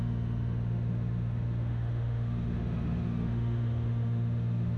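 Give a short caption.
Cessna 310's twin piston engines and propellers droning steadily at approach power, heard inside the cockpit.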